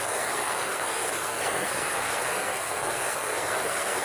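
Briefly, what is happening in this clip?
Shallow river flowing fast over a stony bed, a steady rushing of water.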